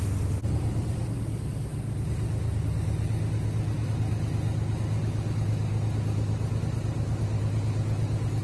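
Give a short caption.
Boat's engine running with a steady low drone under the rush of water and wind.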